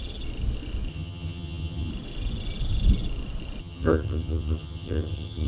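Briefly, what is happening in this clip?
Background trilling calls.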